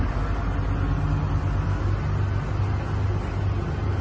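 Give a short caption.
Diesel engine of a Vögele asphalt paver running steadily at close range.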